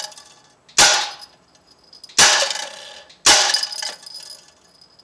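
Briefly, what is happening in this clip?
Crosman AK1 CO2 BB rifle fired on semi-auto, one shot at a time.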